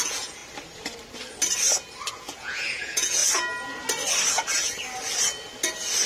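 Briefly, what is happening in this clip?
Long metal spatula stirring and scraping bottle gourd and shrimp curry in a metal kadai: irregular clinks and scrapes against the pan, a few louder strikes leaving the pan briefly ringing.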